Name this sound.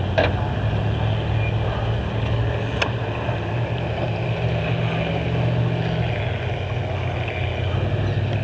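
car engine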